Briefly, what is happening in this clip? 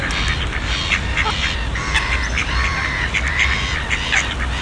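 Ducks quacking among many small birds chirping, over a low steady rumble.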